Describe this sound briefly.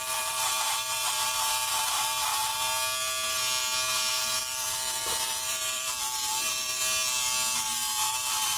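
Braun XT5 shaver-trimmer buzzing steadily as it is run over facial stubble, its pitch wavering slightly as the head moves across the skin.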